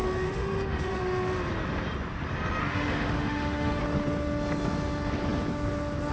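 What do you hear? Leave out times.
Motorcycle engine running while riding, with heavy wind and road noise.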